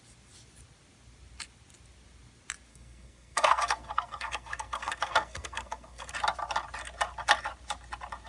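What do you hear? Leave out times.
Plastic clicking and crinkling as hands handle a glow starter and fit it into a small fluorescent light fixture, with fingernails tapping on the plastic.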